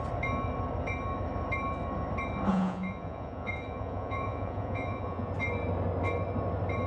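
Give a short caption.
Slow freight train passing: a diesel locomotive's steady rumble over hopper cars rolling by.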